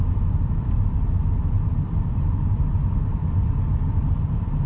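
Semi truck's diesel engine running steadily at low speed with a low drone, heard from inside the cab as the truck creeps through a parking lot.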